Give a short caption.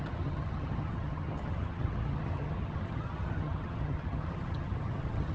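Steady road traffic noise: a continuous rumble of cars driving by on a busy city street.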